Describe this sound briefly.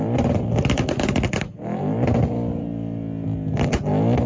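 A car engine revving hard over and over, its pitch climbing and dropping repeatedly.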